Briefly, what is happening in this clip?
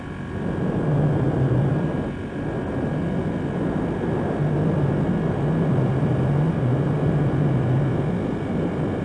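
Ducati 1199 Panigale S's Superquadro V-twin engine running steadily under way, mixed with wind rush.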